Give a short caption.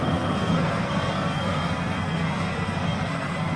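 Maxxi Bimo rice combine harvester running steadily under load while it cuts and threshes rice, with a dense low engine and machinery drone.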